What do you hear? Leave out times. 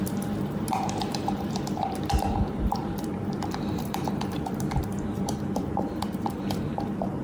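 Spatula stirring and scraping thick, creamy shea butter blend against the sides of a glass beaker, making many small, irregular clicks and taps, over a faint steady hum.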